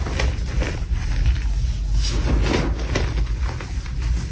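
Hands squeezing and pressing a mound of cornstarch and crumbled gym chalk, giving a soft, irregular crunching in quick clusters, with a steady low hum underneath.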